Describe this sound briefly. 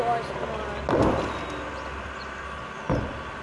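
John Deere excavator running steadily while its bucket knocks into the concrete silo, with a few sharp impacts.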